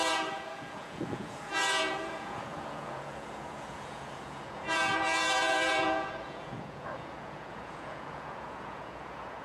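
Diesel locomotive air horn sounding two short blasts and then a longer one, over the low rumble of the locomotive running on the rails.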